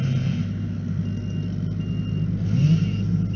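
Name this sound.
wheel loader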